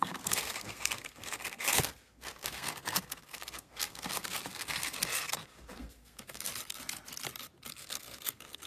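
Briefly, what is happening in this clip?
Plastic takeout bag and food wrappers crinkling and tearing as they are handled and pulled open.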